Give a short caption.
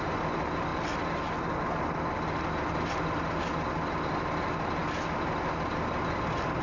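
Heavy truck's diesel engine running close by, steady.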